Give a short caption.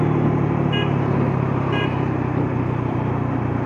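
Bajaj Pulsar F250's single-cylinder engine heard from the rider's seat, accelerating through the gears.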